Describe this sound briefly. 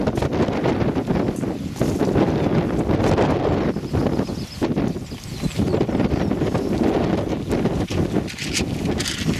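Wind buffeting the microphone in the open, with the footfalls of runners on a tarmac lane and faint voices.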